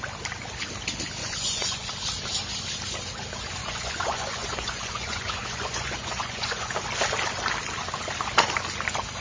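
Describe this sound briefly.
Water splashing, sloshing and trickling without a break as a tightly packed mass of hybrid magur catfish thrash and jostle at the surface while feeding, with many small irregular splashes.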